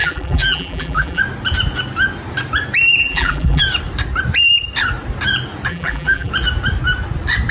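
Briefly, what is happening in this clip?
Grey cockatiel singing.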